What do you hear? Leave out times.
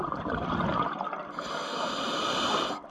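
Scuba diver breathing through a regulator underwater.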